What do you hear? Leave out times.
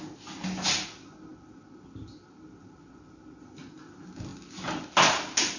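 Kitchen handling noises: scattered knocks and clicks of things being moved and set down, with a few short stretches of indistinct voice.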